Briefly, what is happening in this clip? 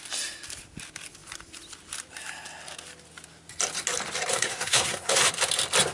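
Gloved hands handling aluminium roof flashing and wire mesh, with rustling, crinkling and scraping.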